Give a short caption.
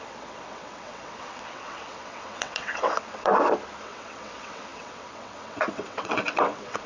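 DEVE elevator push-buttons clicking sharply, mostly in quick pairs, as they are pressed by hand. Between the clicks come rubbing and knocking as the metal button housings are handled.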